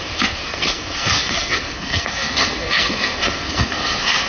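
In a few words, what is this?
clicks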